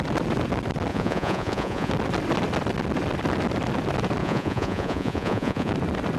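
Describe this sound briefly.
BSA WM20 motorcycle's single-cylinder side-valve engine running steadily at road speed, heard from the rider's seat, mixed with heavy wind rush on the microphone.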